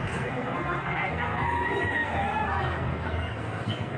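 A gamecock crowing once, starting about half a second in and lasting about a second and a half, over a steady background din.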